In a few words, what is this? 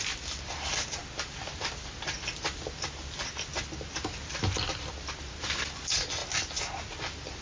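leaves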